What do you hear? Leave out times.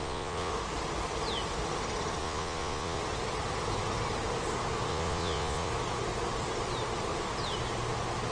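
Steady buzzing hum of many honey bees flying around an active hive, with a few short, high chirps that fall in pitch scattered through it.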